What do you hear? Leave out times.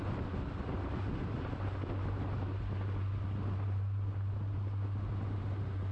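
Race car engine holding a steady note, with heavy wind noise on the microphone.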